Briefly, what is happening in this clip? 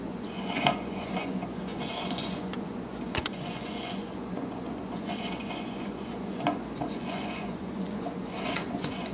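Hard objects clinking and scraping on a countertop: a dozen or so sharp clicks and short rattling scrapes at uneven intervals, over a steady low hum.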